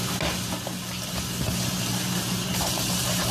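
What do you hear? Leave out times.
Hands kneading soft yeast dough in a plastic bowl.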